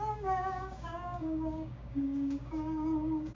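A woman humming a slow lullaby tune to settle a baby, a string of held notes that mostly step down in pitch, the last note held and cut off near the end.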